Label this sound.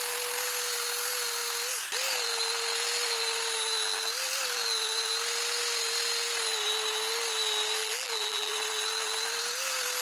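angle grinder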